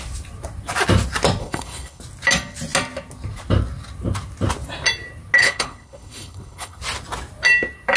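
Steel lug wrench clinking and clanking against the lug nuts and alloy wheel as the nuts are tightened: a string of irregular sharp metallic clinks with a short ring, mixed with a few dull thumps.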